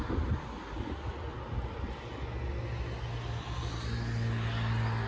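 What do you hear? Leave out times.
Road traffic passing.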